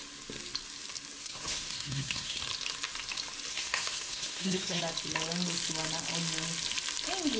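Beef browning in hot ghee in a metal pot, sizzling and crackling; the sizzle grows louder about halfway through as the sliced red onions go into the hot fat.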